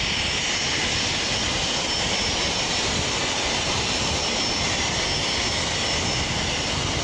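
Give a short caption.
Jet aircraft engines running loud and steady, with a high whine on top.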